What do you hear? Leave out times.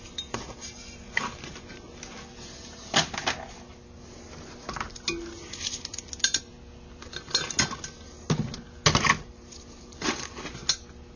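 Metal castings and small parts of a Carter WA-1 carburetor clinking and knocking against each other and the bench as the carburetor is taken apart and the pieces are set down.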